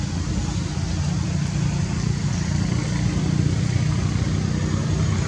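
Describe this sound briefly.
Steady low rumble of engine traffic.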